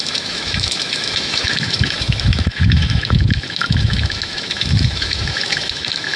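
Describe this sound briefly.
Sea water heard through a camera held underwater: sloshing and gurgling surges with a constant fine crackle of tiny clicks.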